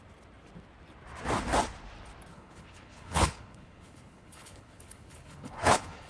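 Short hissing bursts from an aerosol can of caliper paint being sprayed: a quick double burst, then two single bursts about two seconds apart.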